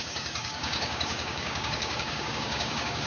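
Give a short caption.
Vertical band sawmill running steadily, its drive throbbing low while the blade cuts through a log with a high hiss.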